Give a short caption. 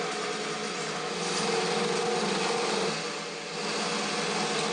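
Boxford lathe running with a steady hum while a radius form tool cuts a channel into the face of the workpiece.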